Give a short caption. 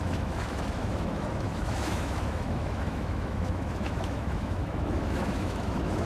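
Steady rush of water from a passing general cargo ship's bow wave and wake, with wind buffeting the microphone.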